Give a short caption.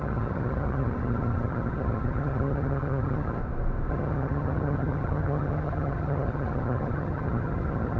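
Intercity coach running along a highway, heard from the driver's seat. A steady low engine drone and road rumble, with the engine note shifting a little as the speed changes.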